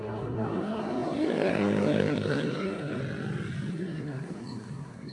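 A motor vehicle passing close by: its engine swells to a peak about one and a half seconds in, then fades away with a slight drop in pitch.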